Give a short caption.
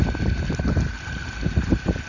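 Wind rumbling on the microphone and water rushing along the hull of an inflatable kayak under way, with a thin steady whine from its electric motor.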